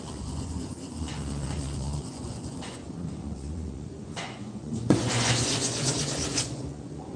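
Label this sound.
paintbrush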